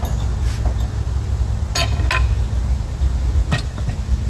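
Sawmill engine idling with a steady low rumble, and three short sharp metallic clicks about two, two and a half and almost four seconds in.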